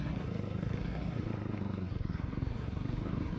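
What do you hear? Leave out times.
Bajaj Pulsar NS200's single-cylinder engine idling with a slow, even beat.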